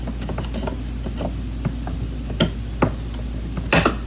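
A few scattered light clicks and knocks of kitchen utensils and containers being handled, the loudest a sharp double click about four seconds in.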